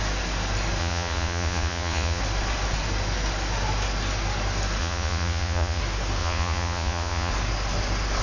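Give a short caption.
Pot of tomato stew with mackerel and plantain boiling on the stove: a steady hiss of simmering and steam over a constant low hum.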